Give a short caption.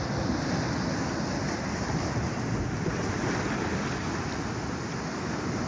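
Ocean surf breaking and washing over dark volcanic rocks on a rocky shore.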